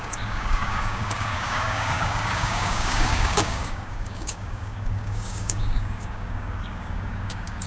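Flexible dryer-vent cleaning rod being pushed and pulled through an exterior dryer vent hood, scraping and clicking against the hood and duct, over a steady low rumble.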